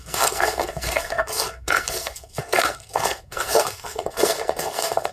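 Folded paper slips being stirred by hand in a cardboard box: irregular rustling and scraping of paper against paper and card.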